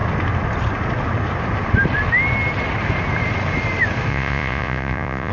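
Steady rushing road and wind noise of a moving car, heard from inside the cabin. About two seconds in, a high, thin whistle-like tone starts and holds for about two seconds, wavering slightly before it stops.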